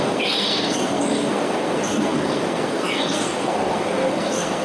Mikisew Provincial Park, Ontario, Canada - Broad-winged hawk
Broad-winged hawk on top of tall tree, several other species heard. Also passing car, distant motorboats. Zoom H2n with EQ and levels post.